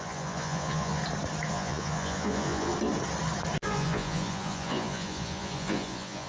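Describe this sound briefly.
Moong dal kachoris deep-frying in hot oil: a steady sizzle with scattered pops, and a few sharper clicks now and then.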